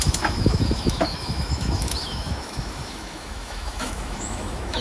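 Sausages cooking on a gas barbecue grill, with scattered sharp crackles and clicks over a low rumble; a faint thin high whistle fades out about halfway.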